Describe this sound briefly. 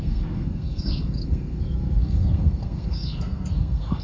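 Small birds chirping.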